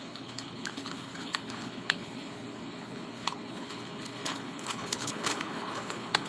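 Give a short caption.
Scattered small clicks and taps from a wire pick and a new starter rope being worked through the plastic recoil starter pulley and housing, over a steady low hum.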